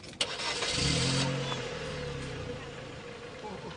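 Road and engine noise of a moving car with a steady hum. A sudden loud rush of noise starts about half a second in and eases off over the next second or so.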